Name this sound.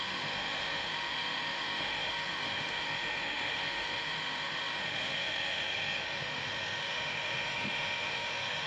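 compressor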